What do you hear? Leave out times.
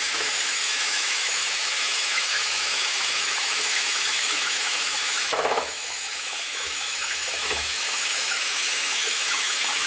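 Cordless drill spinning a bent wire rod in a tub of water to stir salt in: a few short trigger blips.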